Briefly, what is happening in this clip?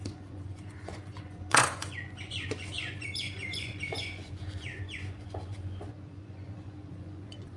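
A plastic silicone sealant cartridge handled and set down on a table.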